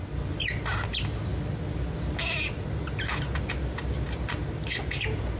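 Green budgerigar sleep-talking: a scattering of short, soft chirps and squeaky chatter notes with gaps between them.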